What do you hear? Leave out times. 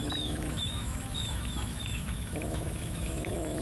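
Stray cats meowing.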